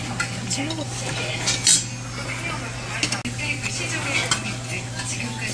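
Metal chopsticks and spoons clinking against stainless steel bowls during a meal, with one sharp clink about one and a half seconds in and a few lighter ones later, over a steady low hum.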